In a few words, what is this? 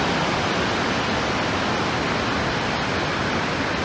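waterfall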